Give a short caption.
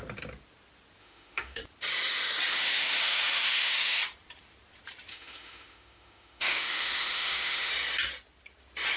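Aerosol parts cleaner spraying in three long hissing bursts.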